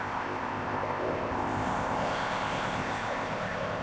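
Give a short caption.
Steady loud roar of a jet airliner's engines on the runway, mixed with road traffic noise, swelling and easing a few times.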